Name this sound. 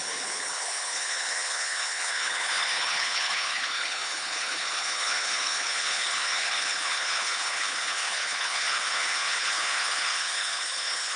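air compressor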